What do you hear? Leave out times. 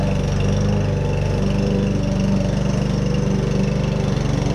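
Small gas engine of lawn care equipment running steadily at an even, constant speed.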